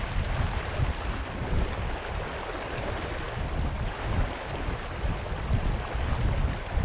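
Wind buffeting the microphone over the rush and splash of water in a sailboat's wake as the yacht sails under way.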